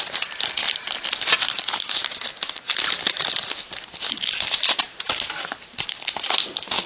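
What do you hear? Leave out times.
Foil wrapper of a Pokémon trading card booster pack crinkling and tearing as it is ripped open and handled.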